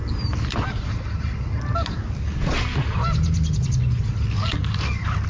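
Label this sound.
goose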